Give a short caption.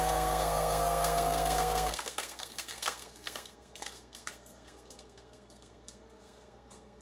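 Countertop vacuum sealer's pump running steadily as it draws the air out of a plastic bag, its pitch rising slightly as the bag is pulled down.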